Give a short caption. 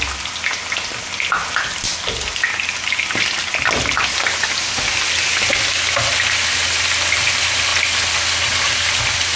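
Eggplant halves frying in oil in a pan, a steady high sizzle.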